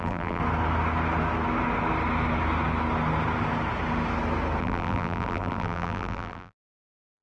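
Jet engines of a departing twin-engine airliner at climb power, a steady rumble with held engine tones as it climbs away. The sound cuts off suddenly about six seconds in.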